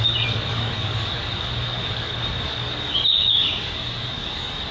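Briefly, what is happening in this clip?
Outdoor ambience: a steady high-pitched insect drone with three short bird chirps.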